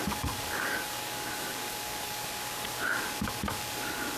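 A few soft taps of a rubber stamp on an ink pad and on card stock: two just after the start and two more about three and a half seconds in, with little else heard.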